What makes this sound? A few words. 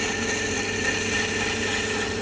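potter's wheel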